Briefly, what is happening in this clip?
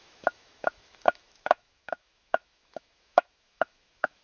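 Wooden pestle pounding in a mortar.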